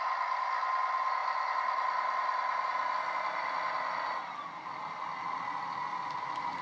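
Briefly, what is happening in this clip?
Diesel multiple unit engine sound from a model Class 170's DCC sound decoder, played through small speakers.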